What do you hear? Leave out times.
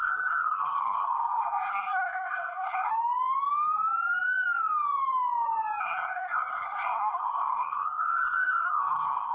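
Police car siren wailing.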